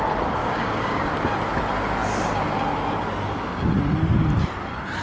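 Steady rushing of wind on the microphone and street noise from riding a bicycle along a city street, with a short hiss about two seconds in and a brief low pitched sound about three and a half seconds in.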